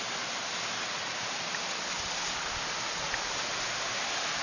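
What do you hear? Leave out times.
Steady rushing of falling water from a waterfall and its stream, an even hiss that grows slightly louder.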